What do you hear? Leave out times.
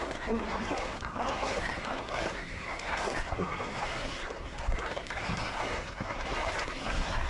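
Water sloshing and splashing around a fishing kayak.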